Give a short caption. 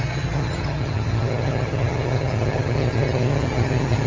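An engine running steadily, most likely the tractor that pulls the hay trolley's rope.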